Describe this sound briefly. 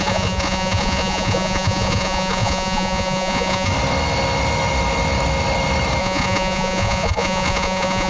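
Diesel engine of a Kubota machine running steadily at work, a constant rumble with a steady whine over it.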